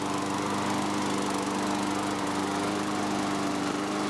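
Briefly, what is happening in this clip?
Briggs & Stratton single-cylinder four-stroke engine on a Craftsman push mower, which has no choke or primer, pull-started.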